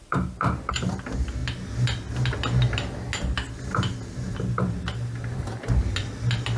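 Light, irregular taps of a soft-faced hammer on the compound slide of a Weiler Primus toolroom lathe, nudging it into line with the machine axis against a mildly tightened screw, a couple of taps a second. A steady low hum runs underneath.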